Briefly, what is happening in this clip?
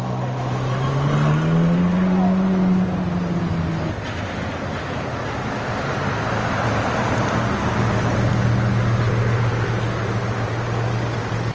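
A supercar engine in wet city traffic.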